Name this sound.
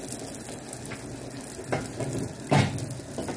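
frying oil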